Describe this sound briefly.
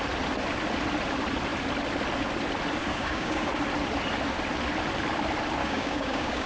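Steady sound of running water rushing and splashing, unchanging throughout.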